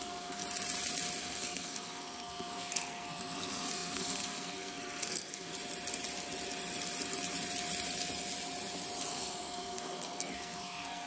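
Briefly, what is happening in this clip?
Shark vacuum cleaner running with its upholstery tool, a steady motor whine over rushing suction. Small debris (glitter, sequins, beads) rattles and clicks up the nozzle throughout.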